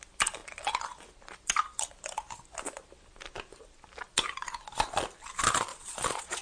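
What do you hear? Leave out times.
Close-miked eating sounds: a person slurping cold soybean-milk soup off a spoon.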